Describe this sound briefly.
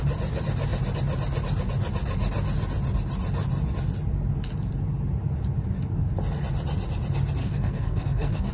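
Green coloured pencil shading back and forth on drawing paper, a steady scratchy rubbing.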